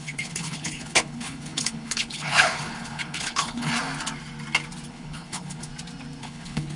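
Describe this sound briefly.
Metalworking on a welded sheet-steel box.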